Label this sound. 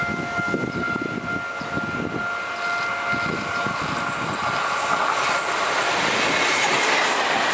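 level crossing bell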